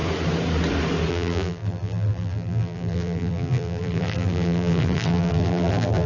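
A few sharp clicks and knocks from the plastic and metal parts of a copier's exit unit being handled, over a steady low rumble.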